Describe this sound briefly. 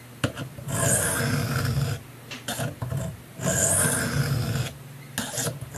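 A knife blade stroked across a diamond sharpening plate, making a gritty rasp on each pass.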